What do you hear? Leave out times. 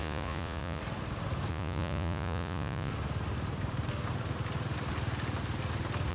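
Vehicle driving through shallow floodwater on a street.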